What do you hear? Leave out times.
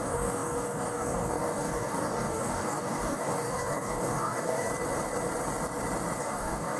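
Roll-In HW1212 12-inch horizontal wet band saw cutting through a solid round steel bar under coolant: a steady rasping hiss over a steady whine from the running machine.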